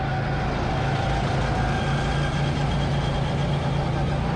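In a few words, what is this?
go-kart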